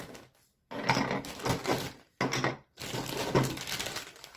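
Clear plastic bag crinkling and rustling as hands open it and take out hard plastic marble-run pieces, in several spells with short breaks.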